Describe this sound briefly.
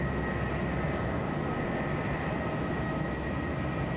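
Twin-engine jet airliner taking off: a loud, steady jet engine roar through the takeoff roll and climb.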